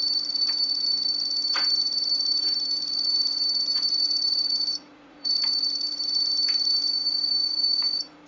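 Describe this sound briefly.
Piezo buzzer on a gate-remote radio receiver board sounding one long, steady, high-pitched tone, the signal that the receiver is in remote self-learning mode.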